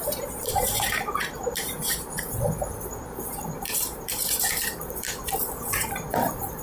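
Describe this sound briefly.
Tarot cards being handled and drawn from the deck: a scattered run of soft flicks, slides and light taps of card stock.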